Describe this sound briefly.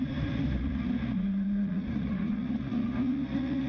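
Rallycross car's engine running hard at high revs, its pitch repeatedly climbing and dropping as the car accelerates, lifts off and changes gear through the corners, over road and wind noise.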